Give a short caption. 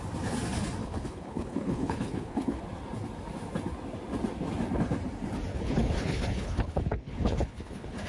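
Passenger train running at speed, heard at an open carriage window: the wheels click over the rail joints over a steady rush of rolling noise and wind.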